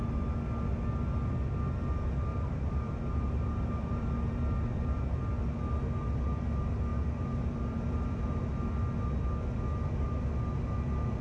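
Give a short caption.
Steady jet cabin noise of a CRJ-1000 in motion: the rumble of its rear-mounted General Electric CF34 turbofans and airflow, with a constant engine whine over it. Even and unchanging, with no thrust changes or thumps.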